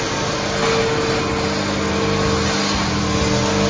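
Oxy-acetylene cutting torch running steadily as it cuts through a steel I-beam, a constant hiss with a low hum beneath it.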